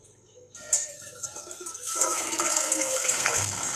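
Water pouring from a stainless steel jug into a stainless steel saucepan, beginning about two seconds in and running steadily. A brief knock comes about a second in, before the pour.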